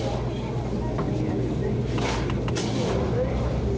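Background chatter of diners in a busy restaurant dining room over a steady low hum, with a short sharp clatter a little past halfway.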